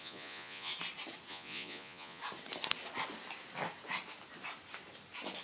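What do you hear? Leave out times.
Two small long-haired dogs play-fighting: a busy run of scuffling and breathing with many short clicks of paws and bodies on carpet.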